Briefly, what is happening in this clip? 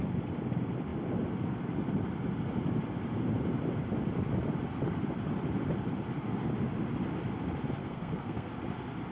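Hind tracked combine harvester at work, its engine and threshing machinery running in a steady, loud drone.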